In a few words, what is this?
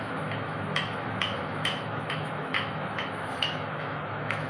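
rolling pin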